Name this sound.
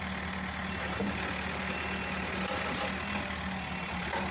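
excavator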